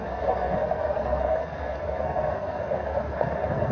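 Outdoor wind buffeting the microphone, a low rumble that swells about a second in, over a steady hissing drone.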